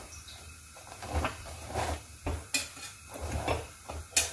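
Metal tongs clicking and tapping against a gas burner's grate and a maize roti as the roti is turned over the open flame: scattered faint taps, a few sharper ones near the end, over a faint low rumble.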